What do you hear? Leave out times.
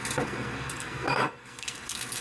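Strands of silver bead trim clicking and rattling as they are handled and dragged across a tabletop.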